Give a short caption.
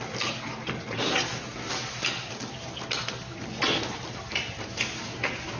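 Close-up eating sounds of two people chewing and gnawing clear-stewed beef rib meat off the bone by hand: a steady run of irregular wet smacks and clicks.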